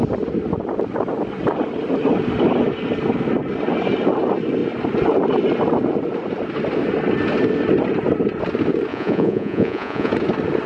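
Kangra Valley Railway narrow-gauge diesel train running past, a steady, loud noise of the locomotive and coaches on the move.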